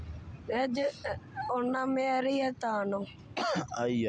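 Speech only: a voice talking in short phrases, with one vowel drawn out and held for about a second in the middle.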